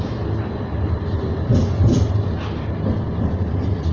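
An Edinburgh tram, a CAF Urbos 3, running along the street as heard from inside the passenger cabin: a steady low rumble, with a few short louder rattles, the strongest about two seconds in.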